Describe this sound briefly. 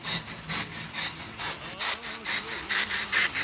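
Sound from a Loksound 5 micro DCC decoder in an N scale C62 steam locomotive model, played through its tiny speaker.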